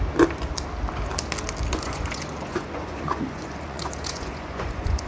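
Close-miked eating sounds: chewing and crunching of crispy deep-fried pork skin, heard as scattered short crackles and clicks while pieces are torn off by hand.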